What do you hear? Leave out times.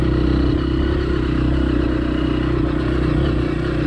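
Honda CRF230F dirt bike's single-cylinder four-stroke engine running steadily.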